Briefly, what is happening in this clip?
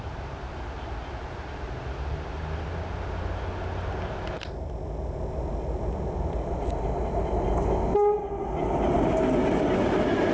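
2M62 diesel locomotive approaching, its two-stroke diesel engines rumbling low and growing louder.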